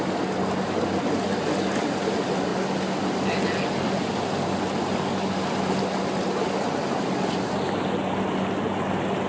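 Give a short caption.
Bumboat's engine running with a steady low hum, under an even wash of water noise as the boat moves across the bay.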